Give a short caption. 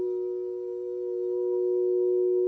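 Frosted quartz crystal singing bowls played by circling mallets around their rims.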